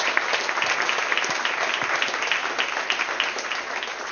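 Audience applauding: a steady round of many hands clapping.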